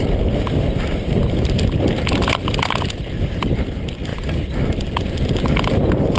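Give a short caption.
Mondraker Kaiser downhill mountain bike riding fast down a rough dirt and gravel trail: a steady rumble of knobby tyres on the loose surface, with a constant clatter of sharp knocks from the chain, frame and suspension over the bumps.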